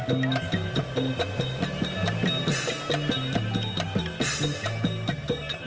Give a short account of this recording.
On the beach at Khao Lak. Sarojin House band. Surf and catering sounds too.